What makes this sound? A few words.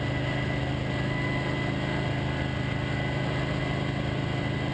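race car engine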